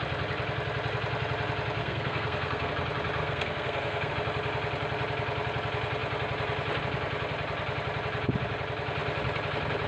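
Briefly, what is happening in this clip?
Isuzu Fuego's diesel engine idling steadily.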